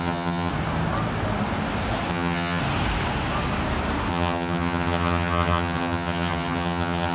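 Road traffic on a wet street: cars passing with a steady hiss of tyres on wet pavement.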